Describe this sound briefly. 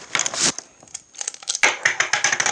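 Small ball magnets clicking and clattering against one another in four quick bursts of rapid clicks as they are handled, snapping together and being pulled apart.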